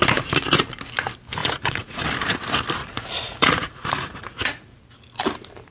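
Tortilla chips crackling and a foil tray crinkling as fingers pick through a tray of nachos: a run of sharp crackles that thins out after about five seconds.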